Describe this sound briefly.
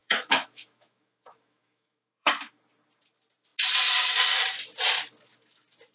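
Chocolate chips pouring from their bag into a blender jar: scattered crinkles and taps from the bag.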